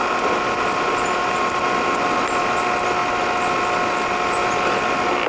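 A faint, steady electrical hum with a few fixed tones, the camcorder's own recording noise. A small click comes about two seconds in, and a short crackling rustle of handling comes about five seconds in.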